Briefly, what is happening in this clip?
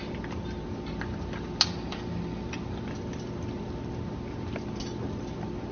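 Lobster tail shell crackling and scraping as the raw meat is pulled out by hand.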